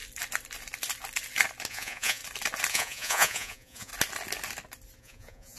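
Foil Pokémon card booster pack wrapper crinkling as it is torn open by hand. Dense crackling for about four seconds, then it dies down to quieter rustling as the cards come out.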